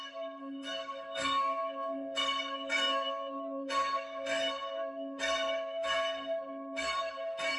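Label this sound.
church bell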